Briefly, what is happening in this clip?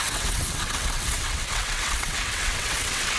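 Wind noise on the microphone and skis hissing over snow during a fast run down a groomed slope.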